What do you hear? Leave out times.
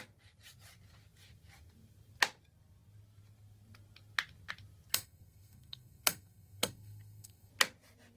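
A cleaver chopping through a raw chicken into a wooden cutting board.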